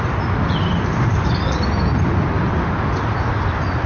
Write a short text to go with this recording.
The Drive Moor Crescent Moorside Little Moor Jesmond Dene Road, A westie, is scared of my hat, and has to be dragged past by her owner, At the end of the lane, a couple, unload pallets from the boot of their car, into the allotments, Treetop starlings call